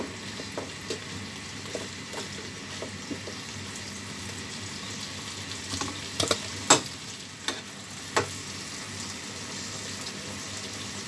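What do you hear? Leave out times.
Shrimp and green chilies frying in a pan on a gas stove, a steady sizzle, with scattered sharp clicks and knocks of the wooden spatula and the glass lid against the pan.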